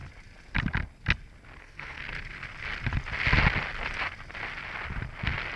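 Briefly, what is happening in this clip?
Downhill mountain bike descending a dry, stony dirt trail.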